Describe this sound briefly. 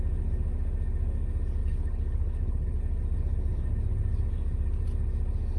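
A car engine idling, heard from inside the cabin as a steady low rumble with a faint hum.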